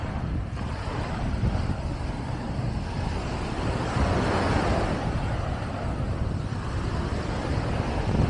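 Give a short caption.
Sea waves washing up on the beach, swelling and fading, with steady wind rumble on the microphone.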